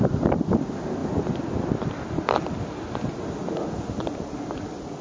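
Wind buffeting a handheld camera's microphone, an uneven low rumble, with a few faint clicks and taps.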